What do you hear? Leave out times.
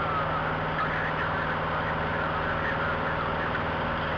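Light single-engine airplane's piston engine and propeller running steadily in flight, heard from inside the cabin with a constant hum and rushing air.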